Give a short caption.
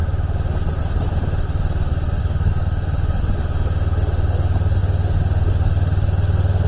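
Honda CB500X's parallel-twin engine running steadily under way, a constant low hum, with road noise from riding on a dirt road.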